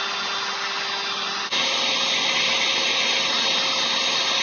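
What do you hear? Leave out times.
Heat gun blowing hot air to shrink heat-shrink tubing over crimped wire connectors. It is a steady fan whirr that starts suddenly.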